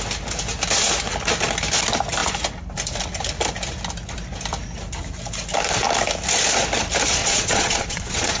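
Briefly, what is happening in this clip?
Aluminium foil and paper crinkling and rustling in irregular bursts as hands handle a raw pork roast.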